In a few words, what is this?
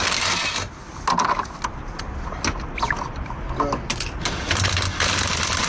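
impact wrench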